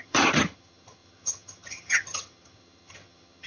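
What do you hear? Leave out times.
Eggs cracked one after another on the rim of a glass bowl, with sharp knocks and the crunch of breaking shell coming in separate bursts.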